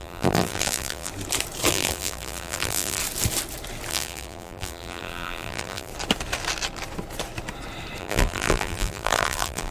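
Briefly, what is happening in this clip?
Tearing and crinkling as a Panini Donruss basketball hobby box is unsealed and its foil card packs are handled and ripped open.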